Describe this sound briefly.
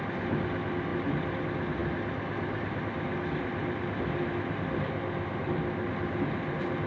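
A concrete mixer truck's diesel engine idling, a steady drone with a constant hum.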